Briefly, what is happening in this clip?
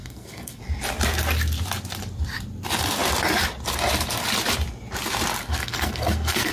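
Packaging being handled: a foam wrap sheet and a cardboard box insert pulled and lifted out of a cardboard box, rustling and crinkling irregularly with a few dull handling bumps.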